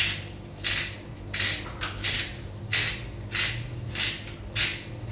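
A carrot being twisted through a handheld spiralizer, its blade shaving the carrot into thin noodles: a short scrape with each turn, repeating evenly about three times every two seconds.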